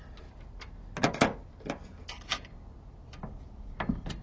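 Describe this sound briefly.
Irregular knocks and thunks, with a few longer scrapes, from aluminum solar-panel framing and wood blocks being handled on a box-truck roof.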